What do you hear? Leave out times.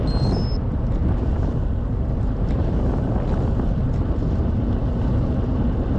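Steady wind rush buffeting a handlebar-mounted GoPro's microphone as a bicycle is ridden along a road.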